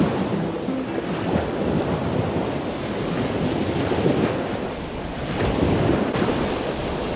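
Ocean surf washing on a sandy beach, rising and falling in slow swells, with wind buffeting the microphone.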